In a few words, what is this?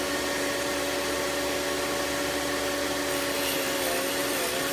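shop vac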